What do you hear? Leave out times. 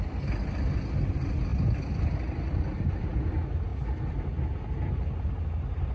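Medium-duty diesel box trucks pulling away one after another, their engines running with a steady low rumble.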